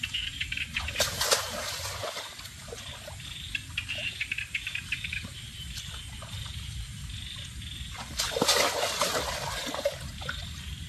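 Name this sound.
water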